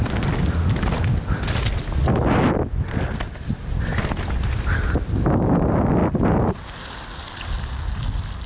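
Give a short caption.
Wind noise on a helmet camera's microphone as a downhill mountain bike descends a rocky dirt trail at speed, with knocks and rattles from the bike over stones and roots.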